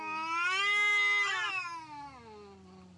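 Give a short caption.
Domestic cats yowling at each other in a fight standoff.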